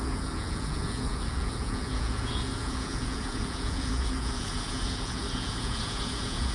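Steady low rumble of city street traffic heard from high above, with no single vehicle standing out.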